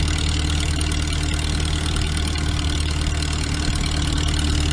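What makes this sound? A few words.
engine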